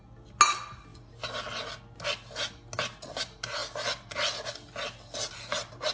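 A wooden spatula scraping and stirring tikhur (arrowroot-type starch) through ghee in a kadhai as it is lightly roasted, in quick rasping strokes about three a second. Just under a second in, a single ringing metal clink.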